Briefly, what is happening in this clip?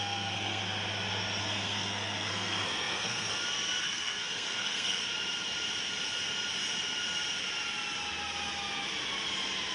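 Jet engines of a taxiing Airbus A320-family airliner.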